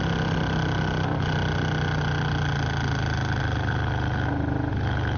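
Stage 2-tuned Milwaukee-Eight 117 V-twin of a Harley-Davidson Low Rider S running steadily under way, its note dropping slightly about two seconds in.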